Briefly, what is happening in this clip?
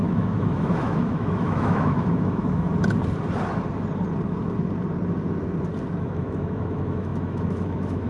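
Car engine and tyre noise heard from inside the cabin while driving at a steady pace, a constant low rumble.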